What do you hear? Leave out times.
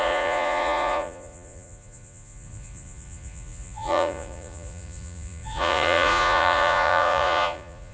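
EMD GP40-2 diesel locomotive sounding its horn in the grade-crossing pattern: two long blasts, one short and a final long one, as it approaches.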